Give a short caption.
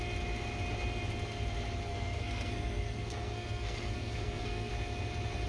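Gleaner R62 combine harvester running steadily while harvesting wheat, heard from inside its cab: a low, even drone of engine and machinery with a constant mid-pitched whine over it.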